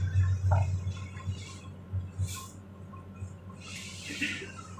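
Warm water splashing and dripping in a small wash basin as a washcloth is wetted for a bed bath, in a few short splashes over a steady low hum.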